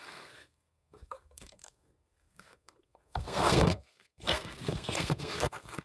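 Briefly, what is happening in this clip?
Rustling and rubbing handling noise from a phone being moved about against fabric: a few short rustles.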